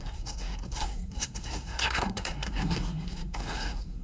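Pages of a picture book being turned by hand: a few crisp paper rustles and light flicks over a couple of seconds.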